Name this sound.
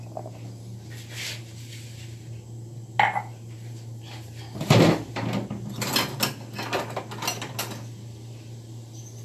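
dishes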